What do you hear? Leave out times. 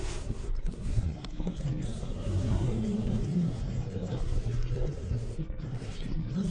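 Steady engine and road rumble inside a moving minibus's cab. Engine notes rise and fall several times as motorcycles pass the other way.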